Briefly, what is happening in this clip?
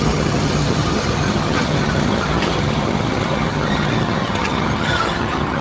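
Train rolling slowly across station points during shunting.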